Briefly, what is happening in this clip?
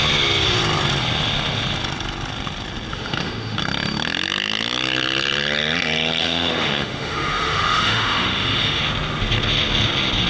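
Motorcycle engine on board revving up and falling back again and again as the bike accelerates and slows around the track. The rising and falling pitch sweeps come several times over a steady rush of running noise.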